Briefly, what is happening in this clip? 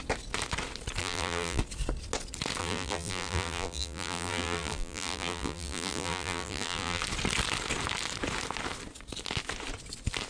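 Blocks of gym chalk crushed and crumbled by hand into powder: a dense, irregular run of dry crunches and crackles, with sharper snaps as pieces break.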